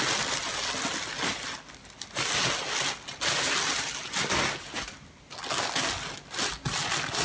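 Clear plastic packaging bags crinkling and rustling as wrapped packs are handled and shifted in a cardboard box. The sound comes in irregular bursts, with short lulls about two seconds in and again around five seconds in.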